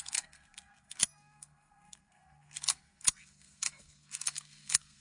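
Shotgun shots fired irregularly: a string of sharp reports, some louder and some further off, the loudest about a second in and just past three seconds in.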